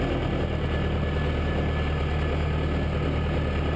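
Massey Ferguson 590 tractor's four-cylinder diesel engine running at a steady, even pace while the tractor drives along, heard from inside the cab.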